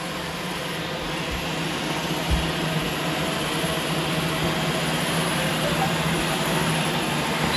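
Several robot vacuums, Roombas among them, running at once: a steady whirring hum of motors and brushes with faint steady whines, growing slightly louder, with one soft low thump about two and a half seconds in.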